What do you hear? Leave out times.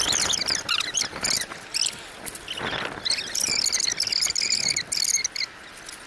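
High chirping and trilling from wildlife.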